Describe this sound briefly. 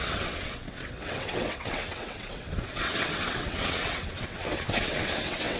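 Skis scraping and hissing over packed snow in repeated surges as the skier turns, with wind rumbling on the camera's microphone.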